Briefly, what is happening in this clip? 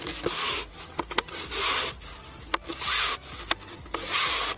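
Nylon stocking being pulled and worked over a cut-down plastic PET bottle.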